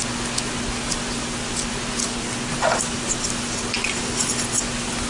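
A few light clicks and taps of hard plastic toy parts being handled: the red tube and yellow plunger of a Play-Doh frosting tool being fitted together, over a faint steady hum.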